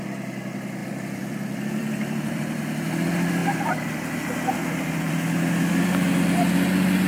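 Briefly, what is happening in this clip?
Jeep Cherokee XJ engine pulling at low revs as the truck crawls up a steep slickrock face, growing steadily louder.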